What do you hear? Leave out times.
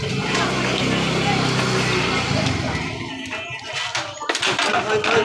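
Children and adults chattering.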